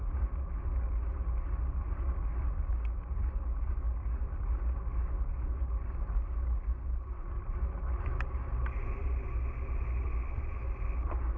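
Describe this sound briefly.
Steady, heavy low rumble of riding noise from a mountain bike, wind and trail vibration on a GoPro Hero4's microphone, muffled above the low end.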